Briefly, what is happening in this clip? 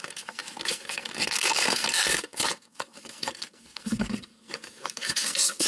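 Hands tearing open a die-cast toy car's blister pack.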